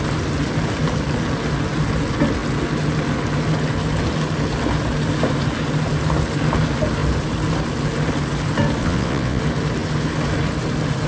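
Spinach, meat and carrots sizzling softly in an enamelled cast-iron pan as a silicone spatula stirs them, a steady faint hiss with a few light ticks.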